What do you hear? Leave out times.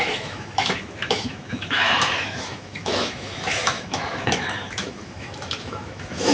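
Close-up eating sounds of several people having instant noodles and fried chicken: chewing, slurping and forks clicking against plates, in scattered short bursts.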